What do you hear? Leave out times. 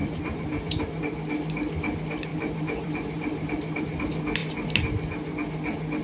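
Fingers squishing and mixing rice with curry on a steel plate, with scattered soft clicks.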